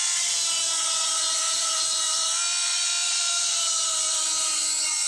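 Small handheld electric chainsaw sharpener running with its grinding stone against the saw chain's cutters. It gives a steady high whine over a grinding hiss, and the pitch shifts slightly about halfway through.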